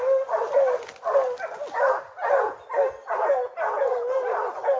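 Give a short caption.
A pack of Plott hounds barking treed at a black bear up a tree.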